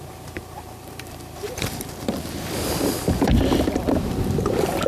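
Water lapping against a plastic fishing kayak's hull, with scattered small clicks and one louder knock about three and a half seconds in.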